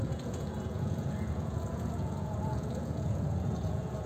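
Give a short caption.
Thunderstorm ambience: steady rain with a low rumble of distant thunder underneath.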